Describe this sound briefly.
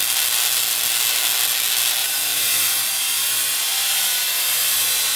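Tesla coil firing, throwing spark streamers off its spherical topload: a steady hiss with a low hum underneath.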